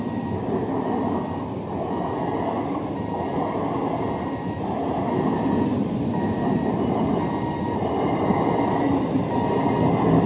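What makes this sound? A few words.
train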